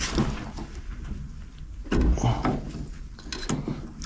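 Scattered knocks, clicks and rubbing from hands handling parts and tools at close range. One loud clunk comes about two seconds in, with lighter clicks around it.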